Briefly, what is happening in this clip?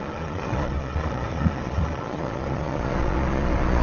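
Mack EM7-300 diesel engine of a 1993 Mack RD690S tri-axle dump truck running.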